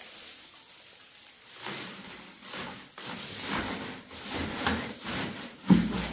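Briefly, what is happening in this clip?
Dry straw and hay rustling and crackling in a cardboard box as a hand pushes and arranges it, in irregular bursts.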